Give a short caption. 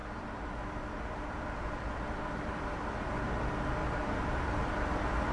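Steady rumbling background noise with a faint hum in it, growing gradually louder.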